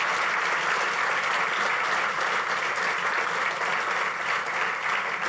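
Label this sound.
applause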